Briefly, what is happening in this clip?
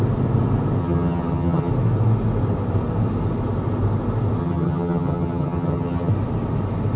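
A car driving, heard from inside the cabin.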